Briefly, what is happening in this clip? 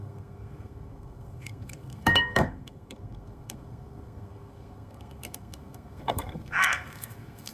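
Metal garlic press clicking and clacking as peeled garlic cloves are loaded and squeezed through it, with scattered light clicks of cloves being handled.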